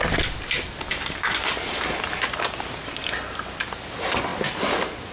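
A hand pick tool and small metal switch parts handled on a cloth-covered bench: light, irregular clicks and short scrapes, coming in small clusters.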